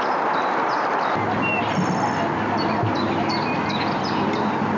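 Outdoor waterside ambience: a steady soft hiss with scattered small bird chirps over it, and a short rapid high trill about two seconds in.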